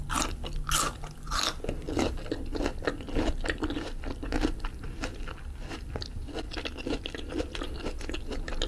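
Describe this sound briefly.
Close-miked crunching and chewing of raw daikon radish and carrot sticks. Several bursts of loud, crisp bites come through, with softer wet chewing between them.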